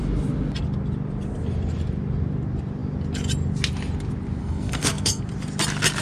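Scattered light clicks and clinks of small metal parts, the caliper cover's retaining clips and hardware, being handled, more of them in the second half, over a steady low hum.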